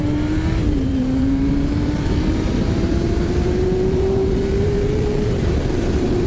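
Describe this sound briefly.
Kawasaki ZX-10R's inline-four engine launching hard from a standstill.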